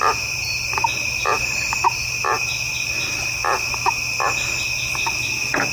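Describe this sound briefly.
A hand-held catfish making short squeaks at irregular intervals, about a dozen, over a steady chorus of crickets. Catfish squeak like this when handled, grinding their pectoral spines.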